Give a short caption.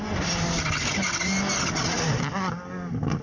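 Skoda Fabia R5 rally car's 1.6-litre turbocharged four-cylinder engine revving hard as it passes on gravel.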